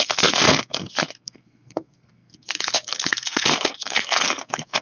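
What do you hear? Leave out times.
Hockey card packs (2015-16 SP Authentic) being torn open and handled by hand.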